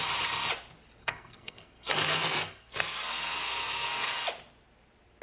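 Cordless drill running in three bursts of about a second each, with short pauses between them. The last and longest burst stops about three-quarters of the way through, and a single faint click follows.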